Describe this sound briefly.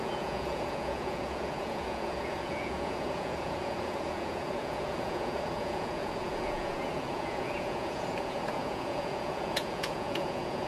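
Steady rushing of a nearby forest stream and waterfall.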